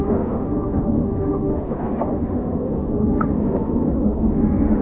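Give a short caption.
Muffled underwater sound picked up by a submerged camera: a low, steady rumble of moving water with scattered faint ticks and clicks.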